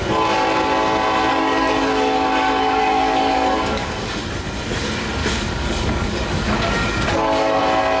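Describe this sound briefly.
Coal hopper cars rolling past, with a steady rumble of wheels on the rails, while a locomotive air horn sounds separate blasts over it.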